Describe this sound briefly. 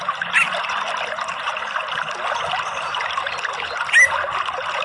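Orange-headed thrush singing.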